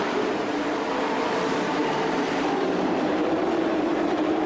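Several dirt-track stock race trucks' engines racing together in a pack, a loud, steady roar of overlapping engine notes that waver up and down.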